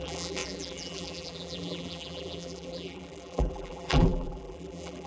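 A bird chirping in a quick run of notes, then about three and a half seconds in a light knock and, half a second later, a loud thump of a car door being shut.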